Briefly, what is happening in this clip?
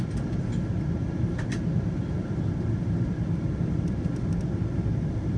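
Steady low rumble of a Boeing 777-200ER cabin in flight: the GE90 engines and airflow noise heard from a window seat beside the engine, with a faint steady whine above the rumble.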